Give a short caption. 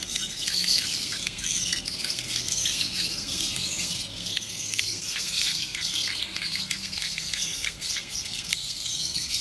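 Many small pet birds chirping and chattering non-stop, a dense high-pitched chorus of overlapping calls.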